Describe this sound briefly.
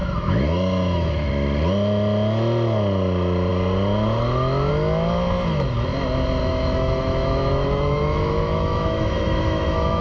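Loud 2018 Triumph Street Triple 765 RS, its 765 cc inline-three running through a Yoshimura Alpha T exhaust. It idles steadily.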